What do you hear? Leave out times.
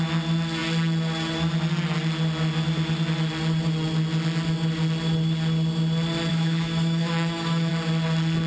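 XAircraft X650 V4 quadcopter's brushless motors and propellers whining steadily in flight, heard from the GoPro mounted on its camera gimbal.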